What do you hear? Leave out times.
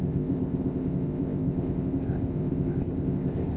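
Steady cabin noise of an Embraer E175 in flight, heard from inside the passenger cabin: an even, deep rush of airflow and its two GE CF34-8E turbofan engines, with no change in level.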